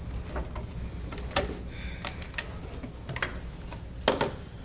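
About a dozen light clicks and knocks at irregular spacing, the loudest a knock about four seconds in, over a low steady hum.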